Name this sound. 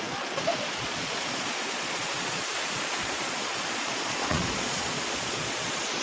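river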